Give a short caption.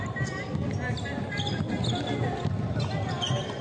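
Basketball game on a hardwood gym floor: the ball bouncing and players' voices calling out, echoing in a large hall.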